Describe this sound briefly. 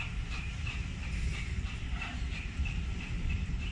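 Steam hissing loudly from the LNER A4 steam locomotive 'Union of South Africa' as it pulls away.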